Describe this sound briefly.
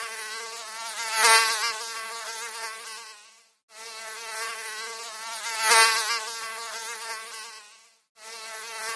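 Mosquito wingbeat whine, a high buzzing tone with a slightly wavering pitch.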